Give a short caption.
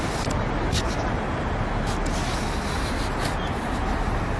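Steady low outdoor rumble, strongest in the bass.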